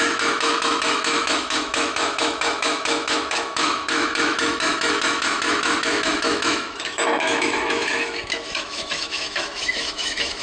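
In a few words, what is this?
chipping hammer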